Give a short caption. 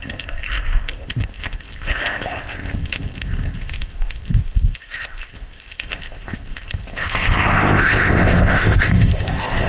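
Underwater sound of a freediving spearfisher's dive: water rushing over the camera housing, with bubbles and scattered sharp clicks throughout.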